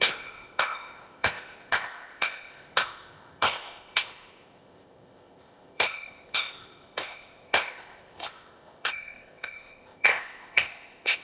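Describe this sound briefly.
Hand saw cutting a small tree.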